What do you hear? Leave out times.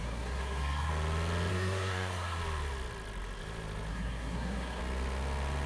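Toyota Corolla Verso's 1.6-litre petrol four-cylinder engine: a few clicks.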